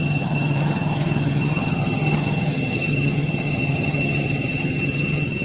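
Steady low background rumble with a constant thin high-pitched whine over it and no distinct events.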